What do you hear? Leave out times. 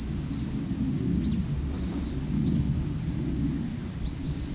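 Crickets chirping in one steady high-pitched drone over a low, uneven rumble, with a few faint clicks.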